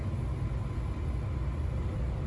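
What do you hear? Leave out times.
Volvo D7C 7.3-litre diesel and ZF Ecomat automatic gearbox of a Volvo B7TL double-decker bus under way, heard inside the bus: a loud, steady engine drone with a gearbox whine.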